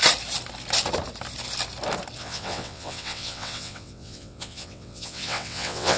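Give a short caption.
Paper sack of Quikrete mortar mix being opened and handled, the heavy paper crinkling and tearing in irregular rustles and clicks.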